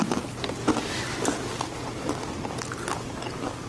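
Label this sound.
chewing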